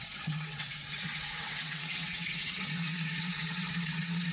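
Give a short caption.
Water from a wall tap pouring into an empty terracotta water pot, the rushing growing louder.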